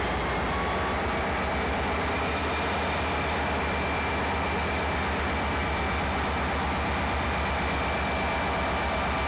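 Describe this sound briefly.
Union Pacific diesel locomotive running steadily.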